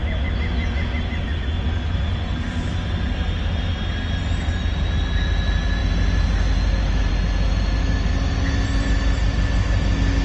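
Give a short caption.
Voith Maxima 40 CC diesel locomotive pulling a heavy construction-materials train as it approaches. Its engine runs with a steady low rumble and a thin whine that slowly rises in pitch, growing louder as the train nears.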